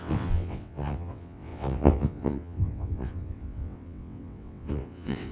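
Kitten pouncing on and batting a feather wand toy against a corduroy sofa: irregular soft thumps and rustles of feathers and fabric, the loudest about one and a half seconds in and near the end.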